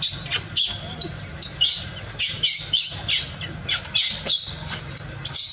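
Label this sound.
baby monkey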